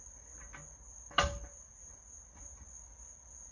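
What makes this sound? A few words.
outboard starter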